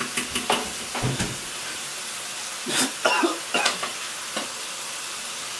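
Bathroom sink sounds: a steady hiss of running water, broken by short scrubbing, clattering and spitting-like noises of teeth-brushing and washing up. The short noises come thickest about three seconds in.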